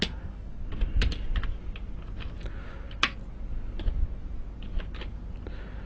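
Typing on a computer keyboard: irregular keystrokes, with one louder key strike a little past halfway.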